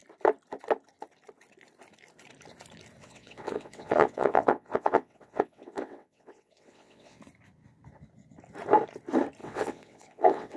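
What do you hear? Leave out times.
A dog eating soft shredded chicken and rice from a bowl: quick wet chewing and biting clicks in runs.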